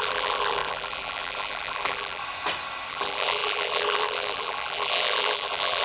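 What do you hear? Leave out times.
Wood lathe running with a steady motor whine while a hand-held chisel cuts into the spinning wooden spindle.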